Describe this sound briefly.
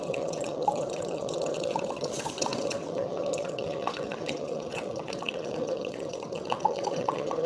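Keurig K-Supreme Plus coffee maker brewing on its intense strength setting: a slow, unbroken stream of coffee trickling into a glass mug, with many small drips and splashes over a steady running sound. The slow stream is the sign of the stronger brew setting, which lengthens the brew without pausing.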